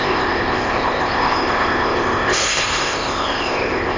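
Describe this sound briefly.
Westbound GO Transit commuter train of bilevel coaches, pushed by an MP40 diesel locomotive, rolling into the station as it slows to a stop, with a steady rumble and thin high squeals from the wheels on the rails.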